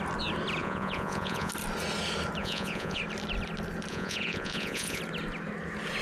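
Small birds chirping in the background, with faint clicks and rustles as a small bass is unhooked from a treble-hooked lure by hand.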